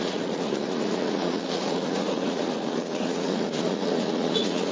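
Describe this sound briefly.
Small automatic motor scooter's engine running steadily at low riding speed, heard from the rider's seat with road and wind noise.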